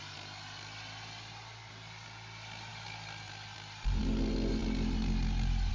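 Eicher 480 tractor's diesel engine running steadily as it pulls a rotavator through wet paddy mud. About two-thirds of the way in, a much louder low rumble starts suddenly, lasts about two and a half seconds, and cuts off.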